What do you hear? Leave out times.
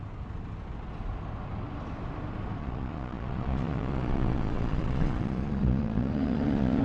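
Steady road traffic on a wide city arterial road, motor vehicles passing one after another and swelling and fading.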